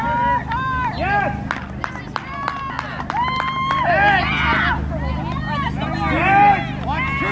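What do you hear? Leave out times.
Many kids' voices chattering and calling over one another, over a steady low hum, with scattered sharp clicks.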